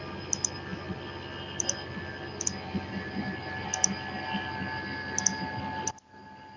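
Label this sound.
room tone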